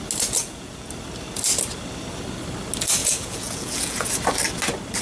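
Handheld single-hole paper punch clicking as it punches through planner pages, a series of sharp, irregular clicks in about five quick clusters.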